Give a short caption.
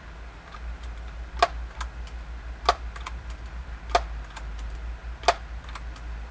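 Daisy PowerLine 901 multi-pump air rifle being pumped for the next shot.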